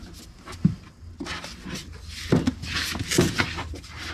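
Paperback manga volumes being handled and shifted: rustling with a few knocks, the sharpest about two and a half and three and a half seconds in.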